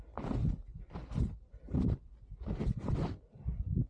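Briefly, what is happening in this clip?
Deep powder snow crunching and swishing in irregular bursts as a person crawls and pushes through it on hands and knees.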